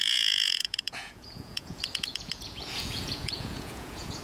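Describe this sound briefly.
Fishing reel drag clicking as a large wels catfish pulls line against a hard-bent rod.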